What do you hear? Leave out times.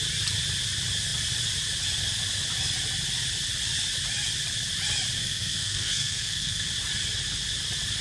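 Steady drone of insects in the trees, with a low rumble underneath.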